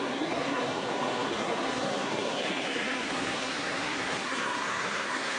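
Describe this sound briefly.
Electric model trains running on three-rail track: a steady rolling rumble of metal wheels on the rails.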